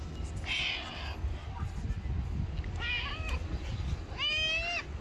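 Tabby cat meowing three times, the last call near the end the longest and loudest, rising and then falling in pitch.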